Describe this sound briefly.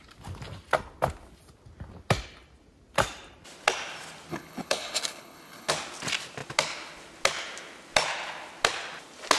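Hatchet chopping a dead fallen log.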